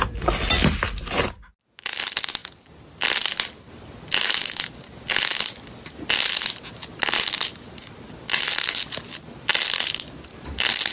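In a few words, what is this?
slime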